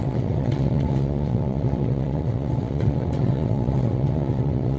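Steady low rumble of engine and road noise heard from inside a vehicle cruising along a highway.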